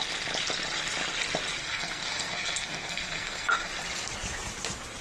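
Cooking oil, sesame oil and soy sauce sizzling and bubbling in a hot stainless frying pan, a steady hiss. A few sharp clicks and a knock come near the end.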